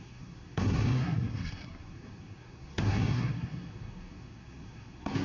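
Aerial firework shells bursting: three sharp booms, about two seconds apart, each trailing off in an echoing rumble.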